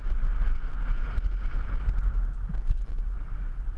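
Wind rumbling on the microphone of a helmet camera on a downhill mountain bike at speed, with tyre noise and small rattles from the bike running over a loose dirt trail.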